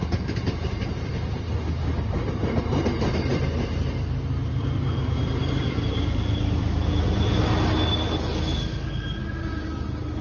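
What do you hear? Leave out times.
MBTA push-pull commuter train arriving, cab car first.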